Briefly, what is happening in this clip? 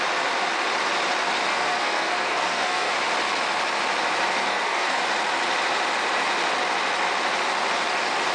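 Semi-truck's diesel engine running at a low, steady pace as the tanker rig slowly reverses, an even mechanical noise with no breaks.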